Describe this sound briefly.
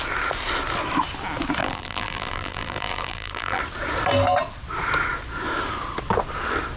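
Hand digging in leaf-littered soil: a digger scraping and crunching through dirt, dry leaves and twigs.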